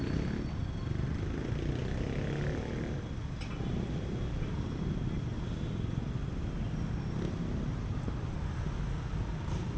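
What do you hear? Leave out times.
Street traffic noise: a steady low rumble of cars and motorcycles on a busy road.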